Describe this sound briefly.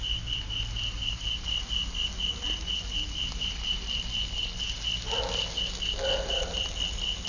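Burger patties and chicken sizzling on a charcoal grill, with a few sharp pops, over an insect's steady, rapidly pulsing high trill.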